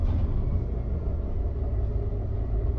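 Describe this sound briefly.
Ride noise on the upper deck of a moving Volvo B9TL Wright Gemini double-decker bus: a steady low rumble of the diesel engine and road, with occasional knocks and rattles from the body.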